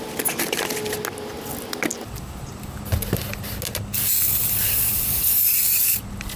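WD-40 aerosol can sprayed onto steel studs and nuts: a short spurt, then a loud hiss lasting about two seconds, about four and a half seconds in. Before it, paper towels rustle and crinkle as they are handled.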